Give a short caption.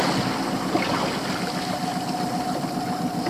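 Small Honda outboard motor running steadily at low speed, a constant hum.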